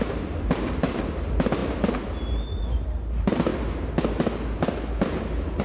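Fireworks display: a rapid, irregular run of sharp bangs from aerial shells bursting, often two or three a second. There is a lull of about a second and a half midway, when a brief high whistle sounds.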